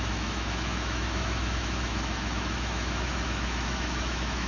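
Car engine idling: a steady low hum under a constant hiss.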